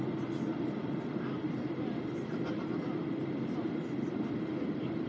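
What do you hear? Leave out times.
Steady jet airliner cabin noise heard from a window seat during descent: an even low rush of engine and airflow with a faint steady high tone over it.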